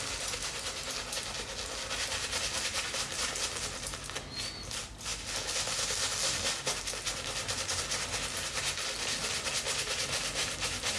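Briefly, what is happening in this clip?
Manchurian badger shaving brush working shaving-soap lather on the face: a steady soft hissing crackle of the brush swirling against the skin.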